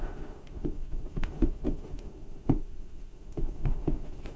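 Rubber or clear stamp dabbed again and again on a Memento ink pad to ink it, giving a run of light, irregular taps, with paper and tool handling on the craft table.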